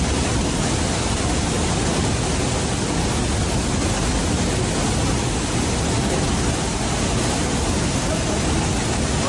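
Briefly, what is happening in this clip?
Waterfall pouring into its plunge pool: a loud, steady rush of falling water that does not change.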